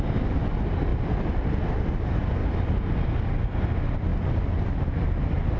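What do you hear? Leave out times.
Motorcycle engine running steadily at cruising speed, with wind rushing over the microphone.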